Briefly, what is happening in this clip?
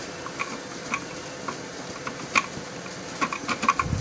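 Small scattered clicks and rubbing from hands and a tool working on the circuit board of an opened cassette radio. Bursts of low rumble come a few times, over a faint steady hum.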